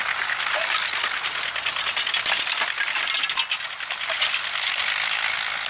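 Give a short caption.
Metal harness hardware and trace chains on a team of draft horses jingling and clinking as the team pulls a plow.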